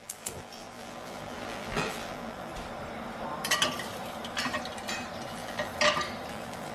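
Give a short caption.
Metal spatula and tongs clinking, knocking and scraping against cast-iron sizzling plates on a gas stove, scattered strikes over a steady hiss.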